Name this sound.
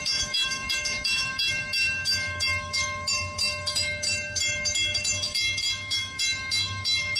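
crossing bell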